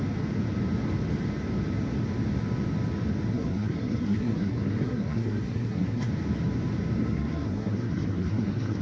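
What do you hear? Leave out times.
Steady cabin noise of a Boeing 787-9 airliner in flight, heard inside the cabin by the wing: an even, deep rumble of airflow and engines, with faint steady whine tones above it and a few faint ticks.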